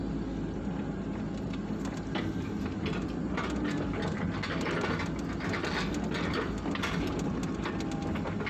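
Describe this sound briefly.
Excavator's diesel engine running steadily under load, heard from inside the cab, with the hydraulics working and frequent knocks and rattles as the bucket digs and shifts mud.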